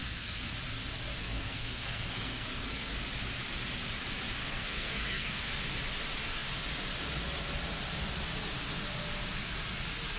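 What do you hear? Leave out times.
N gauge model trains running on the layout's track.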